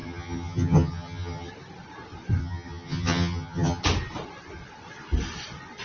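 A handful of dull knocks and bumps at uneven intervals, about six in all, the loudest about half a second in.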